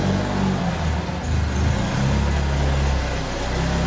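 Peugeot 205 GTI's freshly rebuilt four-cylinder petrol engine running just after starting. Its speed shifts and dips slightly about halfway through. There is no longer any odd rattle, now that a loose sheet-metal bracket that had been touching has been secured.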